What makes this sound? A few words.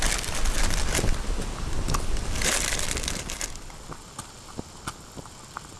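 handling noise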